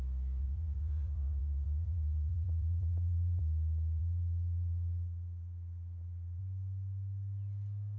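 Harbinger Vari VS18 18-inch powered subwoofer playing a bass frequency sweep: one deep tone gliding slowly upward, with fainter overtones above it. The tone drops in loudness about five and a half seconds in.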